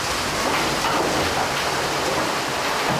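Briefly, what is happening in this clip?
Coal pouring from a loading chute into a narrow-gauge mine tub.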